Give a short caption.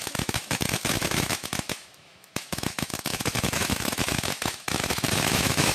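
Fireworks crackling.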